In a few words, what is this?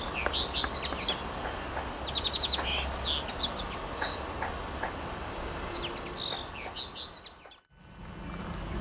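songbird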